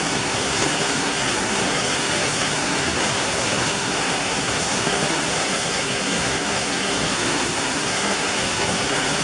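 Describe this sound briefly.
Large waterfall plunging into a deep pool.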